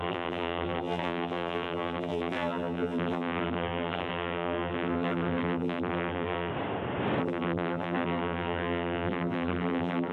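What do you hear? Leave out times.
New York City subway train running past and out of the station: a loud, steady rumble and rattle of steel wheels on the rails, with clacks scattered through it.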